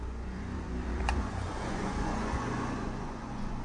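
Car engine and road noise from a video playing on the phone in the mini TV, a steady low rumble with a single sharp click a little over a second in.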